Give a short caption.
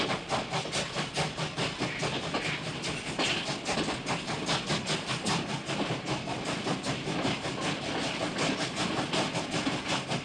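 A real steam train chugging along, recorded from the doorway of a moving carriage: a steady, rhythmic clickety-clack of wheels over the rails with the locomotive's chuffing.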